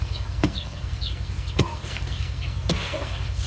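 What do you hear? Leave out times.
Chickens clucking, with rapid runs of short high cheeps.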